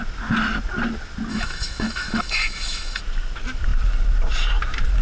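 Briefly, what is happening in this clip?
Knocks and bumps as a large tuna is hauled over the gunwale onto a small fishing boat's deck, over wind on the microphone and sea noise.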